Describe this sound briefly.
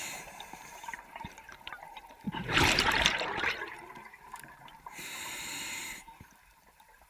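Underwater, a scuba diver breathing through a regulator.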